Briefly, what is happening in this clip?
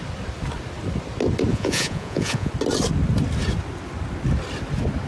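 Handling noise.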